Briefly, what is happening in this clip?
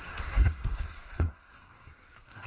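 Off-road motorcycle going down in the dirt: a low rumble with wind noise on the microphone.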